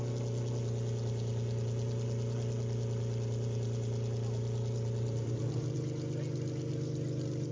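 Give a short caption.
Straight-piped Ferrari Enzo V12 idling steadily.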